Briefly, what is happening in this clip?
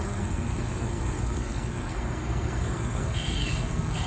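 Outdoor ambience: a high, steady insect trill that breaks off briefly now and then.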